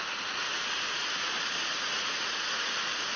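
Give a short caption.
Pyroland White Out volcano, a ground fountain firework, spraying sparks with a loud, steady hiss that holds at the same level throughout.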